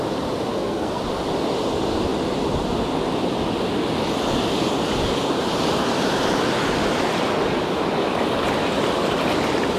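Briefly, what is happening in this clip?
Ocean surf breaking and washing up the beach in a steady wash, with wind buffeting the microphone.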